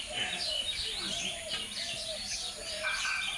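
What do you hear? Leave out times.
Several small birds chirping and calling at once, a steady scatter of quick high chirps and short falling notes.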